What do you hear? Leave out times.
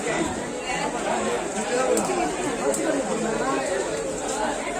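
Busy market chatter: several voices talking over one another. A few light knocks of a cleaver on a wooden chopping block sound faintly beneath it.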